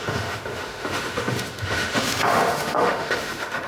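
Footsteps on concrete stairs with a few knocks of a wooden board being carried and set down, the two loudest about halfway through, half a second apart.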